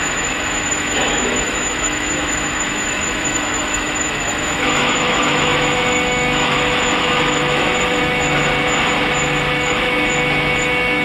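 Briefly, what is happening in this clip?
Coldbox core shooter running.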